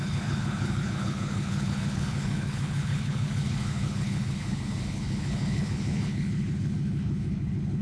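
Dodge Challenger's 392 Hemi V8 with its middle muffler deleted, running with a deep, steady exhaust rumble made of quick, even pulses.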